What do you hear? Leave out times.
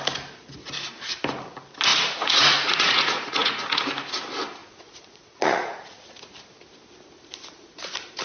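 Oracle card deck being riffle-shuffled on a tabletop, the cards fluttering together in two long rapid runs.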